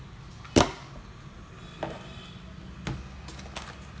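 Lenovo ThinkPad E15 Gen 2 laptop knocking and clicking against a wooden tabletop as it is handled and turned: one sharp knock about a second in, then a few lighter clicks.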